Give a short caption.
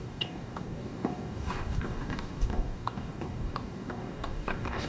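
Homemade fence energiser made from an automotive flasher relay and ignition coil, ticking steadily as the relay switches the coil on and off, with a few brief rustles of handling.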